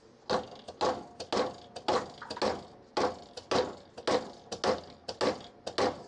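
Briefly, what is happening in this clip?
Keyless drill chuck being pounded onto the drill press arbor's taper to seat it.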